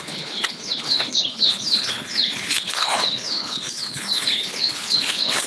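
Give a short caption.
A small songbird singing phrases of rapid, repeated descending chirps, with a few scraping strokes of a knife shaving curls off a wooden stick to make a feather stick.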